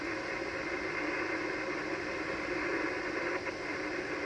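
Steady static hissing from an Icom HF transceiver's speaker. The receiver is tuned to 3.853 MHz on the 80-metre band and no station is talking, so only band noise comes through.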